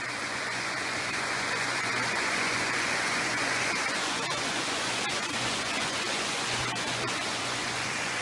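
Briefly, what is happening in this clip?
Steady rush of running water over rocks, with the low hum of a Toyota FJ Cruiser's engine underneath.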